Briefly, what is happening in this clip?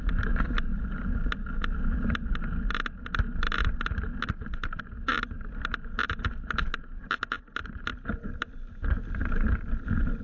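Bicycle rolling over a rough dirt trail: a dense, irregular clatter of knocks and rattles from the bike going over the ground, over low wind rumble on the microphone.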